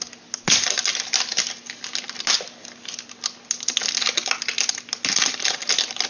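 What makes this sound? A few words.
plastic packaging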